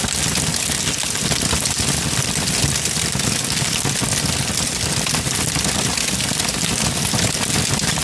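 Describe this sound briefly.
Wood fire burning in a fireplace: a steady hiss and rush of flame with frequent small, sharp crackles and pops from the burning logs.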